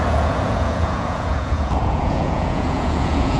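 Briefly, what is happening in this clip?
Heavy trucks, garbage and roll-off trucks among them, driving past on a road.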